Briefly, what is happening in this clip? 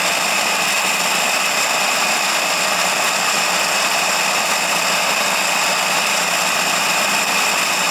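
A Harbor Freight vibratory tumbler motor drives a bucket with a shell-sorting plate, running steadily. Brass pistol cases rattle and jostle on the plate in a dense, even clatter, with a faint steady hum underneath.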